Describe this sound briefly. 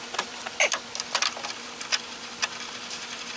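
Clicks and clanks of metal hardware as clamps are fitted and tightened to hold an aluminum angle rail onto a pickup's bed rail.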